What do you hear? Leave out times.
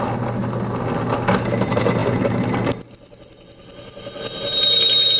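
Drill press running with a Black & Decker twist bit cutting into a thick steel tube.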